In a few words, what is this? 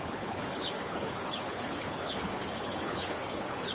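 bird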